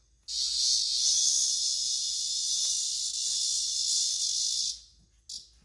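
A cicada buzzing while caught in a dog's mouth: a loud, steady, high buzz that starts about half a second in and cuts off after about four and a half seconds, then one brief buzz near the end.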